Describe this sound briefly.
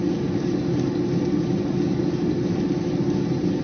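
Diedrich drum coffee roaster running steadily during a dark roast, its rotating drum and fan giving a constant low hum, with faint scattered ticks of the beans cracking.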